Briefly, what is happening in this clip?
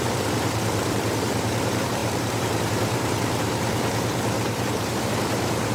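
The de Havilland Mosquito's twin Rolls-Royce Merlin V-12 engines run steadily on a ground run, propellers turning.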